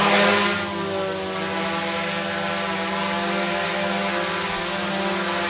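A DJI Mavic-series quadcopter taking off: its motors rise in pitch at the very start, then settle into a steady hover hum and buzz made of several steady tones.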